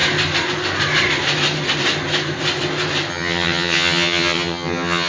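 Thin plastic packet crinkling and crackling in the hand as dried fenugreek leaves (kasuri methi) are shaken out of it into a pan of curry, over a steady low hum.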